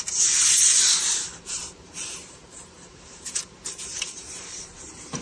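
Soft rustling and rubbing, loudest about half a second in, then a few faint light clicks.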